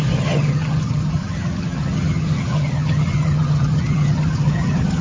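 A vehicle engine idling steadily close by, a low even hum with no revving.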